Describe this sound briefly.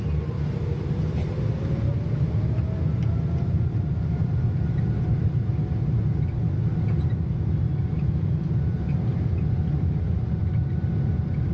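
Steady, heavy low rumble of a vehicle under way.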